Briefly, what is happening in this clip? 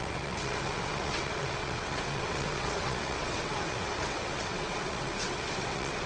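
Interior of a Mitsubishi Crystal Mover light-rail car standing at a station with its doors open: a steady low hum from the car's onboard equipment and ventilation, with a thin steady high tone and a few faint clicks.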